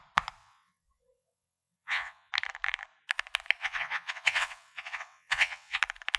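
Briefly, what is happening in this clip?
Typing on a Finalkey V81 Plus mechanical keyboard with lubed Gateron Milky Yellow Pro linear switches and XDA PBT keycaps.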